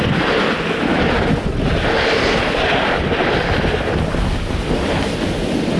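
Wind buffeting the microphone over a snowboard's edges scraping across groomed snow, the rushing noise swelling and fading in irregular surges as the board turns.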